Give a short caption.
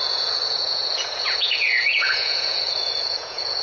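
Nature ambience: a steady high insect trill.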